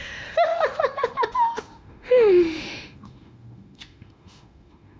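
A quick run of giggling laughter, then a falling vocal 'ooh'. Faint crunches follow about four seconds in as a crispy roast potato is bitten and chewed.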